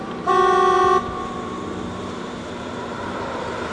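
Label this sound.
car horn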